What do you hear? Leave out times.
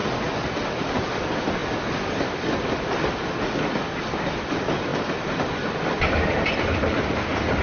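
A train running on rails.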